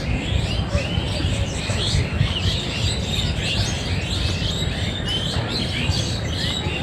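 Many small birds chirping at once, short quick calls overlapping in a busy chorus, over a low steady rumble.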